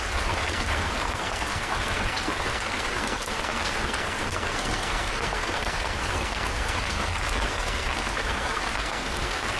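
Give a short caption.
A mailer envelope and bubble wrap being handled and opened by hand, a continuous crinkling and crackling of many small ticks over a low rumble.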